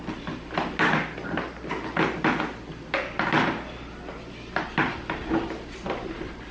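Irregular sharp plastic clicks and knocks from a Philco stick vacuum being handled, its handheld dust-cup unit being fitted into and taken out of the stick body; the motor is not running.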